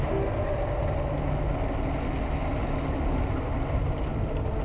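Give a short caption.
Wind rushing over an action camera's microphone and bicycle tyres rumbling on a paved road on a fast downhill run, a steady noise heavy in the low end.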